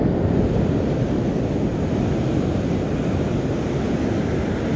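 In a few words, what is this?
surf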